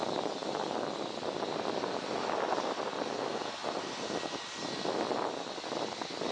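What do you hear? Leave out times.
Four Rolls-Royce Trent 500 turbofans of an Airbus A340-600 at high power on the takeoff roll: a loud, rough jet roar that swells and dips, with a faint steady high whine above it.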